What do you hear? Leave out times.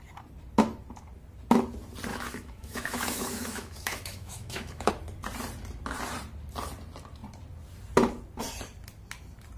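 Small hard plastic toy pieces clicking and knocking against each other and the tabletop as they are handled and fitted together, in irregular runs of sharp taps.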